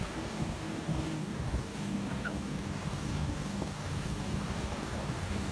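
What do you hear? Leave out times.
Motorboat running at speed while towing a tube: a steady engine drone under loud rushing wind on the microphone and the churn of the wake.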